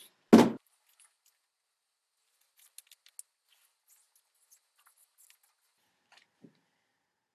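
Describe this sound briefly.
A couple of light scuffs.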